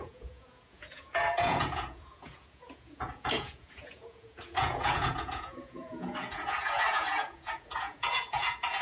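Kitchen utensils and dishes clattering: a loud knock about one and a half seconds in, then runs of quick clinks and scrapes.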